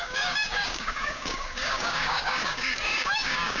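A flock of farm fowl calling: many short, overlapping honking calls, repeated through the whole stretch.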